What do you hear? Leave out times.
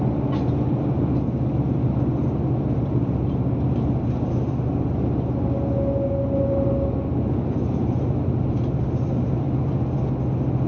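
Car driving at speed on a highway: steady tyre and engine noise with a low, even hum.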